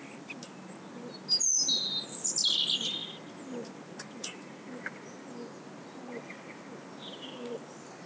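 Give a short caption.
Birds chirping.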